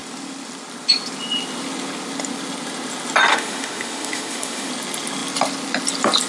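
Chopped onion and tomato frying softly in oil in a pot while a nylon slotted spatula stirs and knocks against the pan about five times, the sharpest knocks near the end, over a steady low hum.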